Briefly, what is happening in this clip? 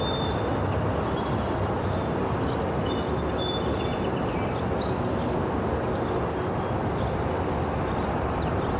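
Diesel engine of a slowly approaching CN freight locomotive running, a steady low drone.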